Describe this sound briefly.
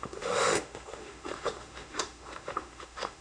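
Close-miked eating of bakso meatball soup: chewing of meatball and noodles.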